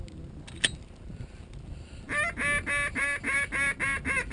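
A duck call blown in a rapid, loud string of quacks, about four a second, starting a little over two seconds in. A single sharp click comes about a second in.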